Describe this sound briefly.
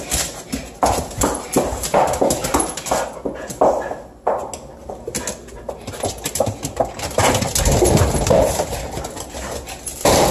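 Several dogs whimpering excitedly at a door.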